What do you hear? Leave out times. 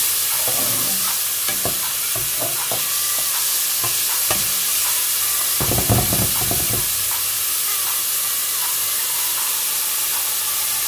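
Chopped red onion sizzling steadily in hot olive oil in a pot as it is sautéed, with a utensil clicking and scraping against the pot as it is stirred.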